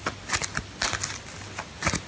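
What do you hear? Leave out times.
A deck of playing cards being handled: an irregular string of soft clicks and snaps as the cards are picked up, shifted and squared in the hands and laid out on a cloth-covered table.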